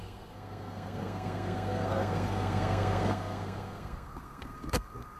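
A steady motor hum, such as a vehicle engine running, that fades out about three and a half seconds in; after it come scattered sharp clicks and knocks over a faint steady tone.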